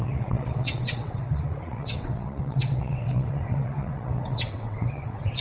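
Short, high chirps called here and there by a large flock of birds on the ground, over a low steady rumble.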